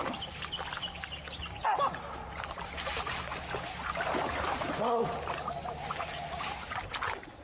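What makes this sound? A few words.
baboon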